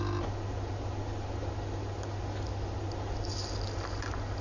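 A steady electrical hum from bench equipment cuts off suddenly about half a second in. After that there are a few faint ticks and clicks of small tools being handled, and a brief high hiss near the end.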